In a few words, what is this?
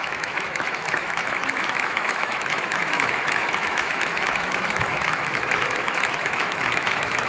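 applause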